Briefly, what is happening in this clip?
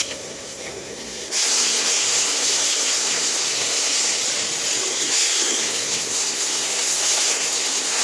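Plasma cutter cutting quarter-inch steel plate.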